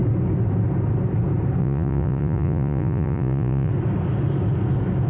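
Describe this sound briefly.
Steady road noise inside a car cruising on a wet highway: tyres and engine running at speed.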